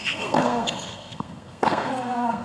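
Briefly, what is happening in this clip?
Tennis rally on a hard court.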